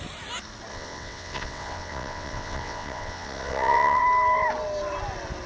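Low rumbling outdoor noise, and about three and a half seconds in a long drawn-out yell from a person, held and then falling in pitch over about two seconds.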